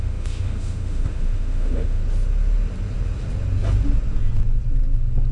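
Double-decker bus engine and road rumble heard from inside on the upper deck, a steady low drone that grows louder about four seconds in.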